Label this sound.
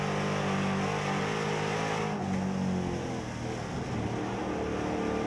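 race car engine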